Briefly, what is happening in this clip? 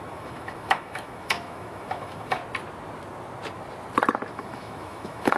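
D-C Tornado Twin 5cc boxer glow engine being hand-started: the propeller is flicked over compression with a click several times.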